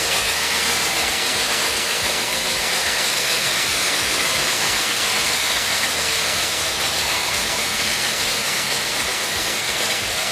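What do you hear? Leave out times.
Freshly rebuilt 383 Mopar big-block V8 running at a steady idle on an engine stand.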